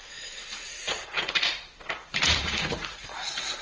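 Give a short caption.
A string of knocks and clunks from footsteps and a door being opened and passed through.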